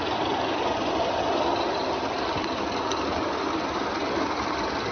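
Accucraft Sabrina G-scale live steam locomotive running under load, its steam exhaust chuffing steadily through a Summerlands Chuffer fitted to the blast pipe.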